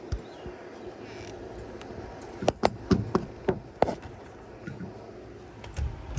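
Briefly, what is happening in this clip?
Handling noise on a phone held close to a surface.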